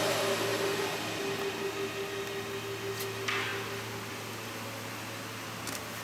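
A machine running steadily with a low hum, with a few light clicks and a brief hiss a little past halfway.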